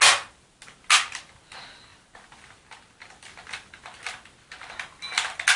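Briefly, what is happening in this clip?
Spring-powered Nerf N-Strike Elite Spectre REV-5 dart blaster being fired and primed.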